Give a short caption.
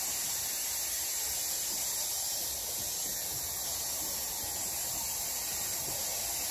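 Loaded coal gondolas rolling past, their steel wheels making a steady, loud hiss of friction against the rail.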